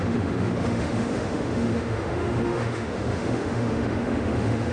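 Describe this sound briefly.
Double-stack intermodal container cars rolling past at close range: steel wheels running on the rails with a loud, steady rumble.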